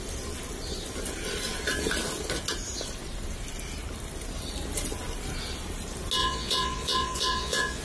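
Metal ladle stirring mutton curry in a metal pot, with soft scrapes and clinks, then five quick ringing taps of the ladle against the pot about six and a half seconds in.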